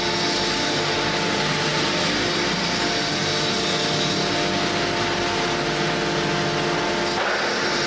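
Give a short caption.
An automatic-tool-change CNC router running: a steady machine whine of several constant tones over a continuous hiss, from the spindle and its suction system.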